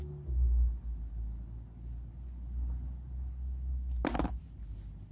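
A low rumble of handling or wind noise on the microphone, with one sharp knock about four seconds in.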